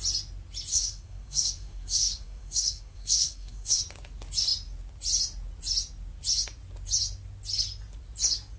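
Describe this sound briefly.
House sparrow chirping.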